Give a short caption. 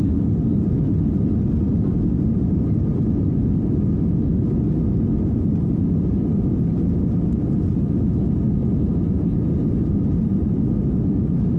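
Steady, loud drone of an airliner's engines and airflow heard inside the cabin shortly after takeoff, deep and unchanging, with a faint steady whine above it.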